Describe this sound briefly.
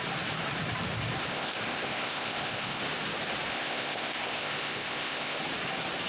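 Heavy thunderstorm rain pouring down in a steady hiss, with a few scattered ticks of drops striking close by.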